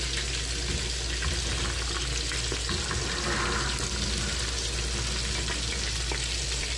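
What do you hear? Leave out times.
Chicken fat rendering in a frying pan.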